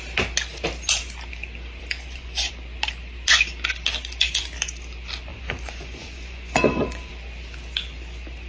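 Metal spoon clinking and scraping against a glass jar of shrimp paste as it is scooped out: scattered sharp clinks, with a quick cluster that briefly rings about six and a half seconds in.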